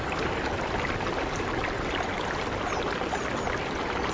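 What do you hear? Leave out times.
Steady rushing of a mountain river, with occasional sharp crackles and pops from a campfire and brief high bird chirps.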